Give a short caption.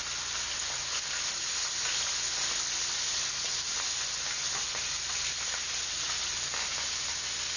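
Spice-coated fish pieces sizzling steadily as they shallow-fry in hot oil in two pans, with a few faint clicks.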